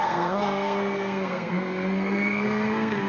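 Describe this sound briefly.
Lada rally car's four-cylinder engine revving hard, its pitch rising and dipping through gear changes as the car slides through a corner and pulls away, with some tyre squeal.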